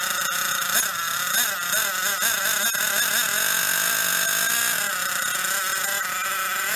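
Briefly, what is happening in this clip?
Hobao Hyper 7 TQ nitro buggy's Hyper 21 three-port glow engine, freshly repinched and with its missing aluminium head shim added.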